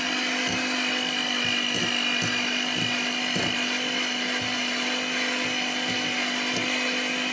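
Electric hand mixer running at a steady speed, its beaters whipping cream cheese: a constant motor hum with a high whine and a few light ticks. It switches off abruptly near the end.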